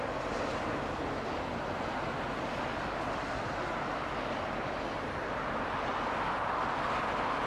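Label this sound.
jet engine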